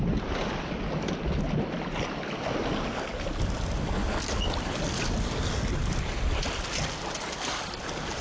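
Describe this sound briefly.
Sea water sloshing and splashing along the hull of a Contessa 26 sailboat moving slowly through a big swell in light wind, with wind buffeting the microphone.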